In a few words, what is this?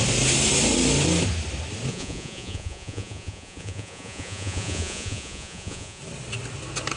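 motor vehicle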